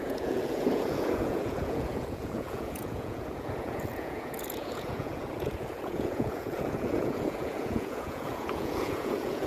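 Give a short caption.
Sea waves washing and splashing against breakwater rocks in slow, rising and falling surges.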